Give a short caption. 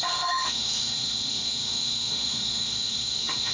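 Crickets trilling steadily on one high note.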